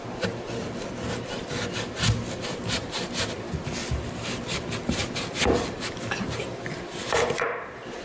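A cleaver working down through a whole peeled taro root on a wooden cutting board: a run of small clicks and scrapes as the blade cuts through the dense root, with a few louder sharp knocks, the loudest two close together near the end as the blade reaches the board.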